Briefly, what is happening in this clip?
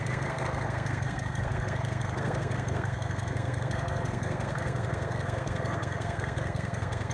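Ride-on miniature railway train running along the track.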